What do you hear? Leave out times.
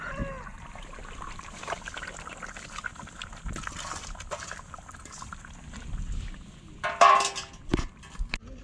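Chickens calling in a farmyard.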